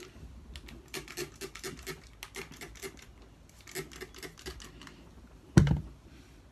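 Hand-held trigger spray bottle spritzing hair, a fast run of short sprays several a second, then a second shorter run. Near the end, a single loud thump close to the microphone.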